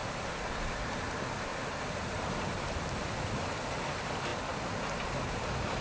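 Heavy rain pouring down steadily, a dense even hiss with no let-up.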